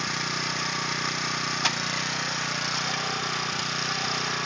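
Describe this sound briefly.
Honda mini tiller's small four-stroke petrol engine running steadily under load while its rotating tines churn through the soil.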